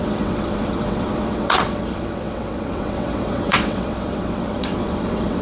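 Three short sharp clicks as food and tableware are handled at a table, the loudest about one and a half seconds in and a faint one near the end, over a steady low hum.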